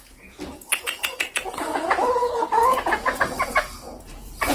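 Chickens clucking: a wavering, drawn-out call of about two seconds, after a quick run of sharp clicks. A loud noisy burst comes near the end.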